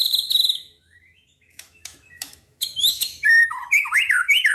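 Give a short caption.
White-rumped shama (murai batu) singing: a string of loud whistled phrases with short pauses between them.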